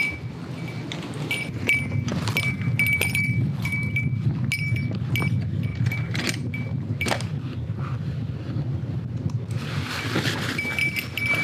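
Footsteps on a forest floor with carried camping gear jingling and clinking: small metallic bell-like rings repeat irregularly with the steps. Near the end a denser rustle and clatter comes as the gear is set down.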